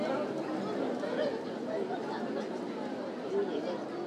대한민국 서울특별시 서초구 서초동 산130-9 - Seoul Arts Center, Outdoor Cafe
Seoul Arts Center, Outdoor Cafe
예술의전당, 야외 까페